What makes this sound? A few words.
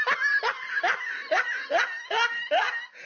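laughter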